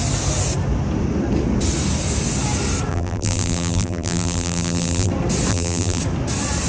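Airless paint spray gun hissing as it sprays paint onto brick, the hiss breaking off briefly about six times as the trigger is let go. A steady low rumble runs underneath.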